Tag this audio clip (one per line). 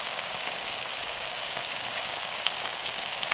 fizzy-drink
carbonation
cola
drink